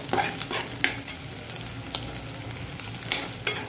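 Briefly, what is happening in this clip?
Ginger-garlic paste sizzling in hot oil in an aluminium pan, frying off its raw smell, while a steel spoon stirs it with repeated clicks and scrapes against the pan. The sizzle runs steadily; the spoon strikes come in clusters.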